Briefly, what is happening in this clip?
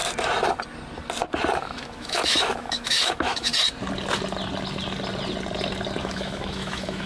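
A kitchen knife chopping green beans on a wooden board.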